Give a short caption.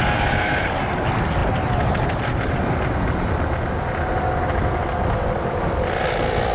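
Superbike engine running under way, with steady wind rush.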